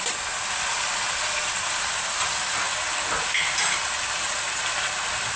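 Chicken and chopped tomatoes frying in masala in a steel pot on a gas burner: a steady sizzling hiss. There is a sharp click just after the start and a couple of fainter clicks about three and a half seconds in.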